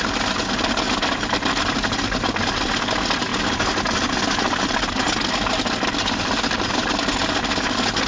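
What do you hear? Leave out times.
Red drum kit and electric guitar dragged along wet asphalt: a loud, unbroken grinding scrape, with the guitar's pickups, recorded through line, turning the body scraping the road into a dense electric noise.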